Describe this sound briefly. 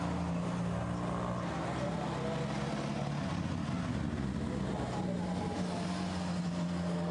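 Classic cars driving slowly past one after another in a parade, their engines running with a steady low hum.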